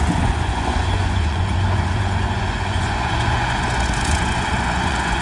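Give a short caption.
Heavy diesel engine of an earthmoving machine running hard.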